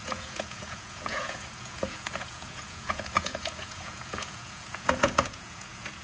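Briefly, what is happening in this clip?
Diced onion and garlic frying in oil over high heat in a stone-coated frying pan: a steady sizzle, with a spatula scraping and tapping the pan as it is stirred.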